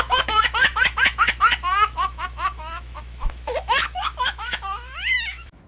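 Mobile phone ringtone playing a recording of laughter: quick rising-and-falling 'ha-ha' syllables over a low hum. It cuts off suddenly about a second before the end as the call is answered.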